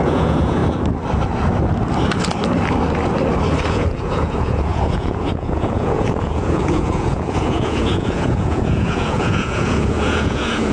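Helicopter flying overhead: a steady low drone, mixed with wind rumbling on the microphone.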